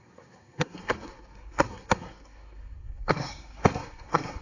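Eight pistol shots fired in a USPSA stage run. The first four come in two quick pairs, then four more follow about half a second apart.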